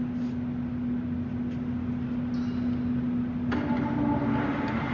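Martin D-80 heavy-duty lathe running with a steady hum. About three and a half seconds in there is a click and the machine sound grows louder and fuller as the spindle is brought up to 40 rpm.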